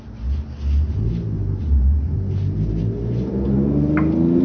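A motor vehicle engine rumbling low, then rising steadily in pitch as it revs up or accelerates.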